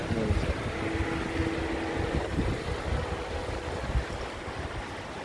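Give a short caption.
Wind buffeting the microphone: an uneven low rumble that rises and falls in gusts.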